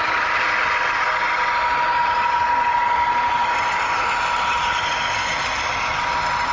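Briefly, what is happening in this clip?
Sound-equipped HO scale diesel locomotives running, their LokSound decoders playing diesel engine sound through small onboard speakers.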